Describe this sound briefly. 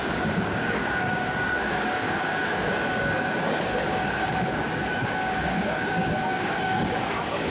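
Mumbai suburban electric train running on the rails, heard from inside the open-mesh luggage compartment: a steady rumble and rattle of wheels and carriage with a high whine that rises slightly in pitch.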